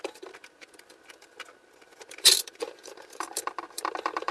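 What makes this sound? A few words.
racquet stringing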